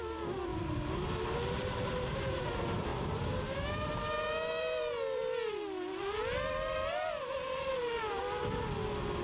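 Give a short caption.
FPV quadcopter's electric motors and propellers whining, the pitch rising and falling constantly with the throttle, over a rush of air.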